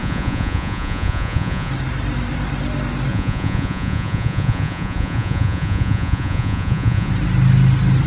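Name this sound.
motor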